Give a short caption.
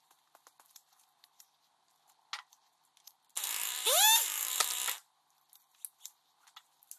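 Husqvarna T540 XP Mark III two-stroke chainsaw running, its engine revved up sharply several times.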